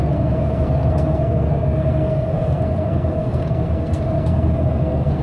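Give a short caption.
Cabin noise inside a moving bus at highway speed.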